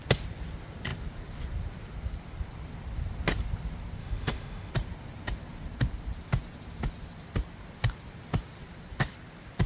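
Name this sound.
tool strikes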